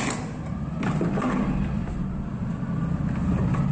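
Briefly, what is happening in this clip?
Handling noise from a rubber-cased portable Bluetooth speaker and its cardboard box with a plastic window.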